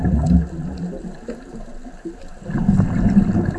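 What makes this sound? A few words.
scuba regulator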